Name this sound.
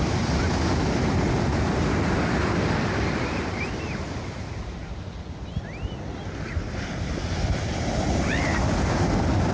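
ocean waves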